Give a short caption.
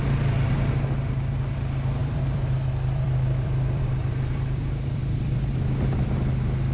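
ATV engine running at a steady cruising speed with a constant low drone, heard close up from a camera mounted on the machine, along with the low rumble of the ride over a dirt trail.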